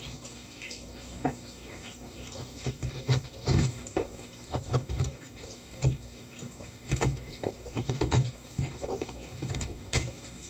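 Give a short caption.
Hand chisel cutting into a wooden board: a string of irregular short crisp clicks and snaps as the blade bites in and slices chips away, some coming in quick clusters.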